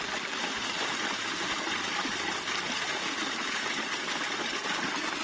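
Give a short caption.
Water gushing up from a pipe outlet in the ground and splashing over hands and meat pieces being rinsed in the jet.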